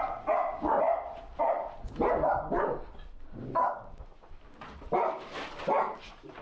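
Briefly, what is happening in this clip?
A dog barking repeatedly, about a dozen separate barks at an irregular pace.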